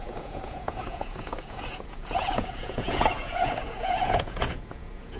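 Axial SCX24 micro RC crawler's small electric motor and gearbox whining in short throttle bursts as it crawls over rocks, with its tires scrabbling and a thin high whine underneath. A brief louder rattle comes near the end.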